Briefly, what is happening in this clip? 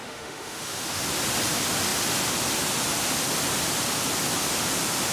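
Waterfall pouring over rocks, a steady rush of falling water.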